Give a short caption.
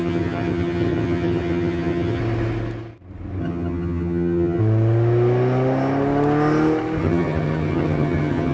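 Exhaust note of a bored-up Eunos (NA) Roadster four-cylinder with individual throttle bodies, through a Car's CP1 muffler, heard from a microphone near the rear number plate.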